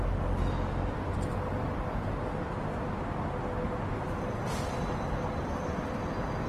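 SS8 electric locomotive pulling out of a station with its coaches, a steady running hum and rumble with a short hiss of air about four seconds in.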